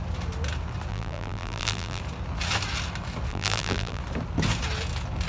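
Trampoline bouncing on a wet, soap-covered mat: sharp thumps of feet landing about once a second.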